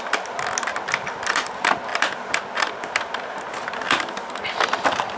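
Hard plastic panels of a Transformers Leader Class Sentinel Prime toy clicking and snapping under the fingers as they are pushed back into place: they don't stay in place well. A run of small irregular clicks, with two louder snaps about one and a half seconds in and about four seconds in.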